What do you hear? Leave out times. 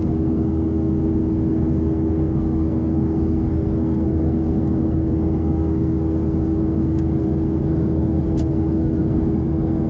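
Cabin noise inside a Boeing 737-800 in flight: the steady rush and hum of its CFM56-7B turbofan engines, with a few held droning tones and no change in level.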